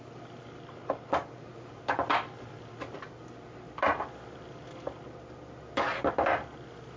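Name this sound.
objects handled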